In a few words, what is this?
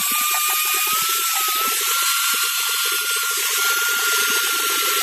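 angle grinder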